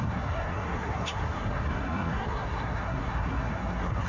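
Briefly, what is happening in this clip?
Steady low outdoor rumble and hiss, with small birds chirping briefly several times.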